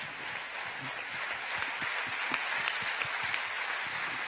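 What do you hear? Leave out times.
Audience applauding, the clapping building gradually louder.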